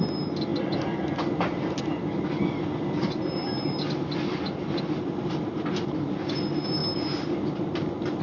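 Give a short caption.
Class 357 Electrostar electric train running steadily, heard from inside the carriage: a steady rumble with scattered clicks from the rail joints.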